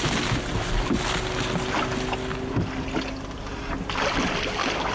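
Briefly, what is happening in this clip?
Water sloshing and lapping, with irregular sharp knocks, swelling and easing off in slow waves.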